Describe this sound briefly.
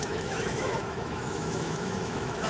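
Steady hiss and hum of a tabletop yakiniku gas grill and its downdraft extraction, with slices of beef sizzling on the wire grate.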